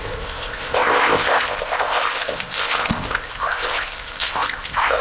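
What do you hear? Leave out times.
Water splashing and sloshing in several uneven bursts, with a couple of sharp knocks among them.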